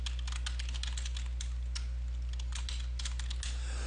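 Typing on a computer keyboard: a quick, uneven run of key clicks as a sentence is typed out, over a steady low hum.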